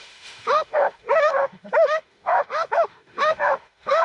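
Puppies barking at a hog, a rapid run of short barks, about three a second. It is the baying of hog dogs being trained.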